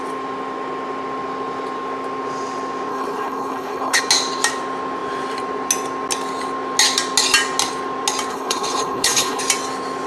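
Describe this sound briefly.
Metal utensil clinking and scraping against a stainless steel saucepan as thick tapioca starch paste is scraped out of it.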